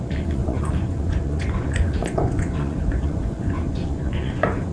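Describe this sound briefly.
Cat chewing and smacking on soft wet food: a scatter of small, quiet wet clicks over a steady low background hum.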